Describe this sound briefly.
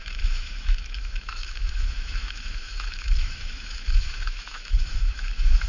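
Footsteps running down loose scree.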